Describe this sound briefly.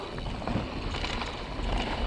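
Mountain bike descending a dirt trail, heard from a handlebar-mounted GoPro: tyres rumbling over the dirt and the bike rattling over bumps, with wind on the microphone.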